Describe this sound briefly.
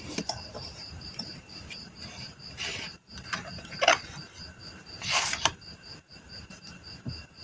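Paper handling for a journal spread: sheets and cut-out paper pieces rustling and rubbing on a kraft-paper page, with scattered light clicks and taps from tweezers and a clear plastic storage box.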